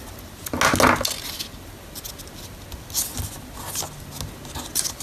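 Paper and cardstock being handled on a cutting mat: one short rustling scrape about half a second in, then a few faint taps and rustles.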